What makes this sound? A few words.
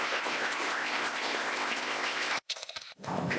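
applause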